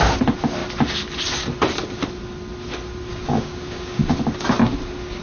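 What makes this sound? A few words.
footsteps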